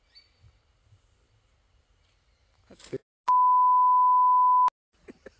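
A steady single-pitch censor bleep lasting about a second and a half, switching on and off abruptly with a moment of dead silence on either side. Faint clicks follow it near the end.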